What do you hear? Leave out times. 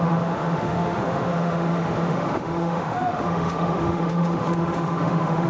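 Steady electrical hum of a claw machine, one low even drone with fainter higher tones above it, and a few faint knocks and rustles.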